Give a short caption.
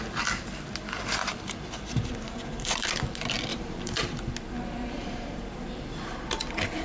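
Plastic back cover of a Samsung Galaxy A70 being pried off with a thin plastic pry card: irregular clicks, taps and scrapes as the glued cover is worked loose along the edge.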